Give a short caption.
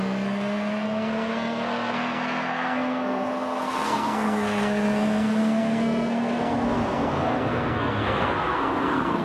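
Lotus Exige S's supercharged engine at full throttle in several passing shots, its pitch climbing through each gear and dropping at the shifts.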